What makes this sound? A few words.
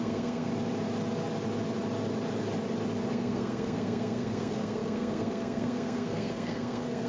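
motorboat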